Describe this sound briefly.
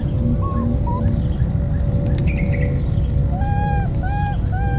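Outdoor ambience of small birds chirping.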